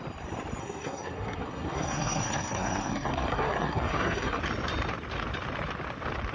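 Passenger train running along the line: a steady rumble of wheels on rail, with a faint high wheel squeal about one and a half to two and a half seconds in.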